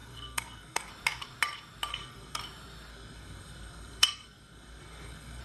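Metal spoon scraping and clinking against a ceramic bowl as thick chili paste is scraped out into a pan of broth: irregular sharp clinks, with one louder clink near the end.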